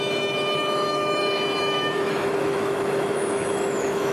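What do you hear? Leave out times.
CNC router spindle running with a steady high whine as the bit cuts MDF, over a dense rush of cutting and extraction noise. Higher tones switch on and off as the machine moves between cuts.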